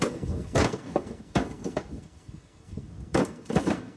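Bricks being thrown one after another onto a pile of bricks in a tipper van's bed: a run of sharp clacks and knocks of brick on brick, with a short lull a little past the middle.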